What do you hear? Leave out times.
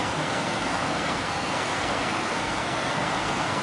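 Steady rushing of flowing river water, with a faint low rumble that comes and goes underneath.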